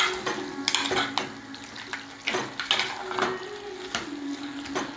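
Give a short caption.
A white plastic spoon stirring meat and vegetables in an aluminium pot, with irregular knocks and scrapes as the spoon strikes the pot's sides.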